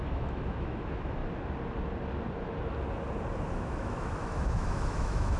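Wind buffeting the microphone: a low, rushing rumble that gets gustier near the end.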